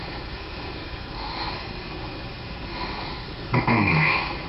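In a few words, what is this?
breathing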